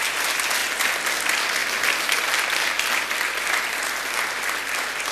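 An audience applauding after a talk, with dense, steady clapping throughout.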